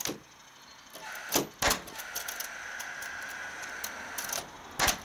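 Cordless framing nail gun driving nails into timber joists and struts: a few sharp, loud shots, two of them close together about one and a half seconds in and another near the end, with lighter clicks and knocks between. A steady whine sounds between the shots.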